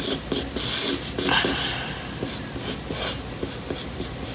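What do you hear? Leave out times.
Pencil sketching on paper.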